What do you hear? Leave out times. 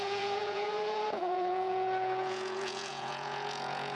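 Car engine accelerating hard through the gears. Its note climbs slowly.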